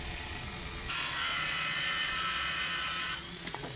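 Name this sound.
power tool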